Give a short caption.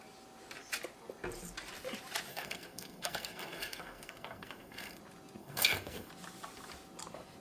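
Eating sounds: chewing and mouth noises, with irregular clicks and scrapes of plastic forks against aluminium foil takeaway trays.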